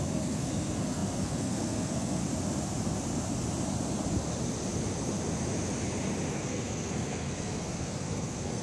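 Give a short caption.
Heavy storm surf breaking continuously on a rocky shore, a steady wash of waves and foam, with wind buffeting the microphone.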